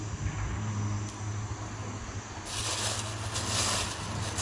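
A steady, low engine drone. About two and a half seconds in, a hiss joins it, coming and going in bursts.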